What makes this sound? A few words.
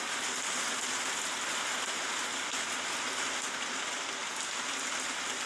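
rain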